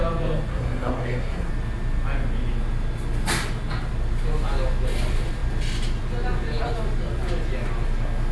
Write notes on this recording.
In a restaurant, Air-conditioning noise, Sony PCM D50 + Soundman OKM II